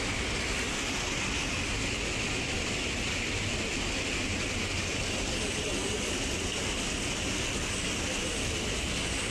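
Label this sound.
flowing water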